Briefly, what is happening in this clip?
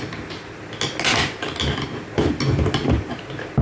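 Screwdriver turning the mounting bolts of a bowfishing reel bracket on a crossbow: irregular small metallic clicks and knocks as the tool and parts tap together.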